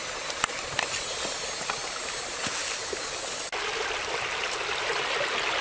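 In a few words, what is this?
stream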